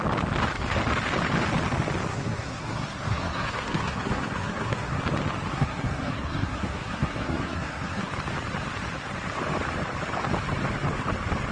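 Sea surf washing steadily onto a flat sandy beach, with wind buffeting the microphone in a continuous low rumble.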